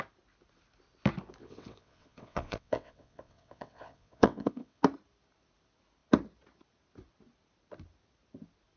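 Skincare bottles, tubes and jars being set down one after another on a desk, about a dozen separate knocks and clacks at an uneven pace.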